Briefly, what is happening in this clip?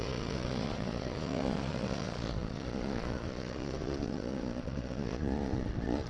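Dirt bike engine under way on a trail, revving up and down as the throttle is worked.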